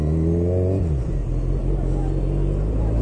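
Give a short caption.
Kawasaki Z1000 inline-four motorcycle engine heard from on board while riding.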